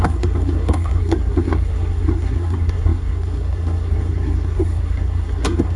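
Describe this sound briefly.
Scattered light clicks and knocks of a battery cable and plastic fittings being handled in a van's under-seat battery compartment, over a steady low rumble.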